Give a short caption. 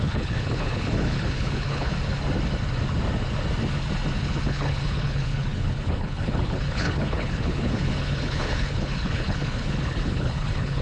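Small fishing boat's engine running steadily at low revs, an even low hum.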